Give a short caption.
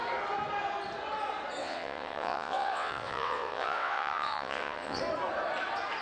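Live basketball game sound in a gym: a crowd's voices chattering and calling out, echoing in the hall, with a basketball dribbled on the hardwood floor in several thuds.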